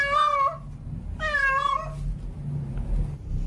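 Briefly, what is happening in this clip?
Tomcat in heat yowling to call a female.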